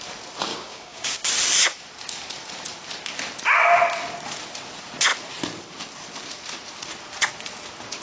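Weanling quarter horse colts moving loose in an indoor arena: a loud blowing noise about a second in, a short call about three and a half seconds in, and a few sharp knocks later.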